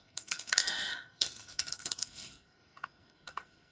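Computer keyboard typing: a quick run of keystrokes for about two and a half seconds, then two or three single key presses.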